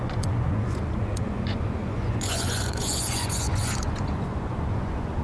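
Okuma 4000-size spinning reel being cranked against a heavy hooked carp, its mechanism giving off scattered ticks, with a louder rasping burst lasting over a second a little under two and a half seconds in.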